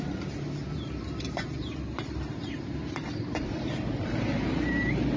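Four sharp metallic clicks, spread over a couple of seconds, as the homemade muffler's welded pipe and perforated inner tube are handled, over a steady low mechanical rumble that grows a little louder. A brief high chirp comes about four and a half seconds in.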